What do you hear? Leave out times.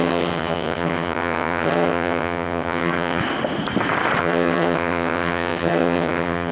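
Fireworks going off all around in a continuous barrage.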